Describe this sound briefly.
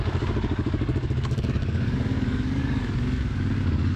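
Adventure-trail motorcycle engine running while riding off-road, its pitch rising and falling a little with the throttle.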